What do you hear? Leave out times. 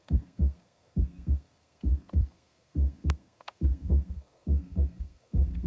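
Heartbeat sound.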